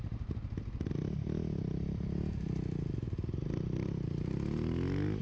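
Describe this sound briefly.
Dirt bike engine running close by, revving up as the bike pulls away.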